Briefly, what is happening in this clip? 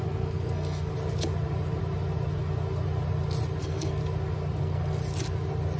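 A chef's knife slicing through crisp fried pork cutlets, crunching through the breading and knocking a plastic cutting board in a few sharp, irregular clicks. A steady low hum runs under it.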